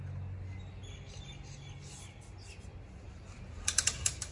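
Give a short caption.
Clicks and rattles of a mitre saw and timber being handled and set up for an angled cut, not the saw running.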